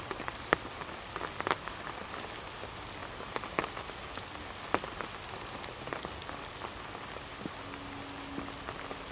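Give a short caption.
Steady rain falling, a constant patter broken by frequent sharper, louder single drops.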